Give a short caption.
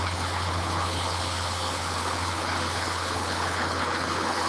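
Avant 635 articulated mini loader running steadily with its front rotary snow brush spinning at high speed: a steady engine hum under the hiss of snow being swept and thrown.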